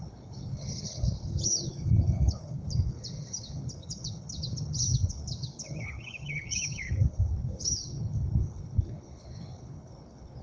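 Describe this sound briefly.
Several wild birds chirping and trilling: many short high chirps and quick rapid trills.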